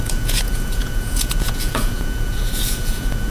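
Scissors snipping through several layers of folded paper, a series of short, irregular snips as small shapes are cut out.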